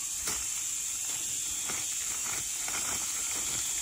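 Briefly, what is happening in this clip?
Steady high-pitched drone of insects.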